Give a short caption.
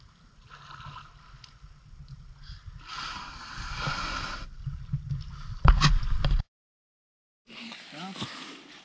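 A canoe being paddled into shore, with water swishing at the bow and wind rumbling on the microphone.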